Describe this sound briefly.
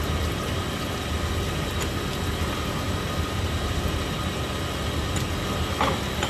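Piston pin hone running steadily, its motor and spinning honing mandrel humming as a piston's pin bore is worked on the stone to open up a pin fit that was too tight. A few sharp clicks or knocks break in.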